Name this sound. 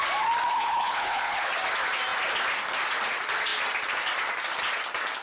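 audience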